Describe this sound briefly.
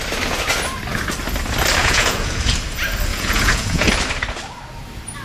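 Downhill mountain bike riding over rough ground: wind buffets the helmet action camera's microphone, and the frame and chain knock and rattle over the bumps.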